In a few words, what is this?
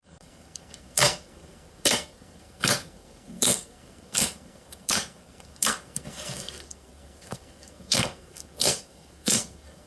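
slime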